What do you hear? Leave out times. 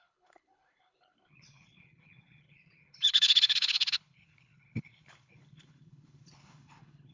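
Chestnut-winged babbler singing.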